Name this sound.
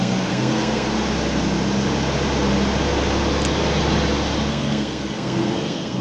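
machine hum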